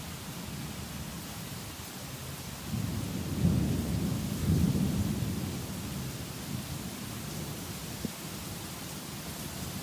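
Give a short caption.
Heavy rain falling steadily in a thunderstorm.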